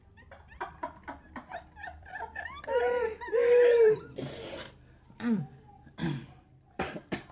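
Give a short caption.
Several young men laughing.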